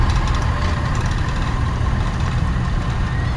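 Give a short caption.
Ford Super Duty pickup's engine idling steadily, a low, even rumble.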